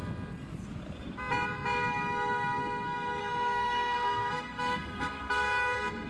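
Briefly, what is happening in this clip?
Car horns honking in long, overlapping blasts, repeated many times, over Opel Calibra engines revving and pulling away.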